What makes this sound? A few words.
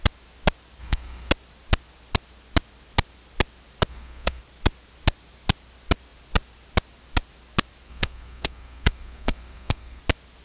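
ticking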